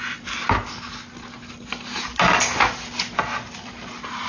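Pages of a picture book being turned and the book handled on a wooden table: paper rustling with two sharp knocks, the louder one about two and a half seconds in.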